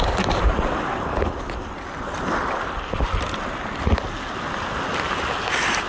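Small waves surging up and washing back over a pebble beach, with wind buffeting the microphone. A few short sharp knocks come through the wash.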